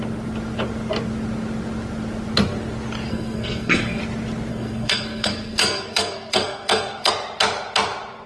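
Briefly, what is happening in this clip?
Hammer repeatedly striking the plunger of a metal grease-zerk rejuvenator tool on a plugged grease fitting, each blow ringing.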